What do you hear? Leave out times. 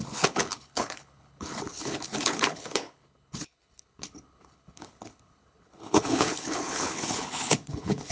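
Packing tape being ripped off a cardboard shipping box and the cardboard flaps pulled open, in irregular bursts of tearing and scraping.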